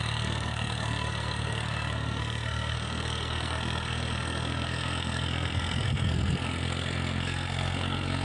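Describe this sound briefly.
Massey Ferguson 7235 tractor's three-cylinder diesel engine running at a steady speed under load while pulling a disc harrow.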